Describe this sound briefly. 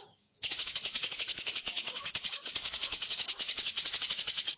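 Eurasian tree sparrow chattering.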